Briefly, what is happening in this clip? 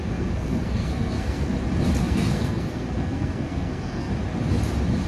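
A commuter train coach rolling along the track, heard from inside the passenger car as a steady rumble of wheels and running noise.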